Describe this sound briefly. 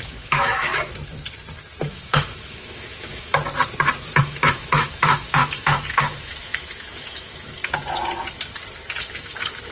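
Egg-coated fish frying in hot oil, with a faint steady sizzle.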